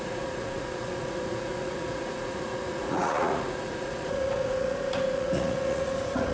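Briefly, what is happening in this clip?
Baykal CNC hydraulic press brake running with a steady hum.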